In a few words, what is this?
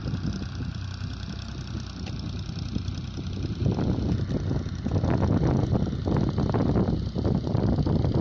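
tractor engine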